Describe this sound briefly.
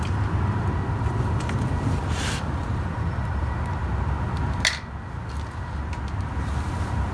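A steady low rumble with a few short clicks.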